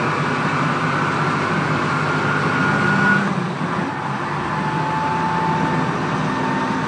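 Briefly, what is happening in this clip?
Diesel railcar running at speed, heard from inside the passenger car: a steady engine drone with a faint whine on top.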